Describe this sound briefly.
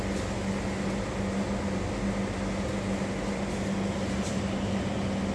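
Steady electrical hum of a medium-voltage switchgear room, with one strong low tone and a few fainter higher tones, and a few faint clicks.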